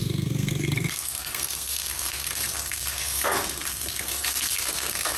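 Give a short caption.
Workers scraping and brushing a corrugated sheet-metal roof: a steady crackling hiss with irregular sharp scrapes.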